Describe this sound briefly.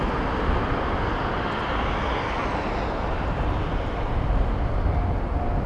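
DD51 diesel-hydraulic locomotive's engines running as it hauls oil tank wagons slowly toward the listener.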